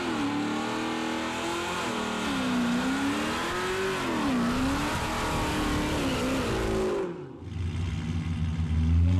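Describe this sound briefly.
Supercharged LSA V8 of a heavily modified Cadillac CTS-V at full-throttle drag-strip acceleration, pitch climbing through each gear and dropping back at every upshift. Heard over several edited runs, two of them starting from a low rumble at the line before the launch.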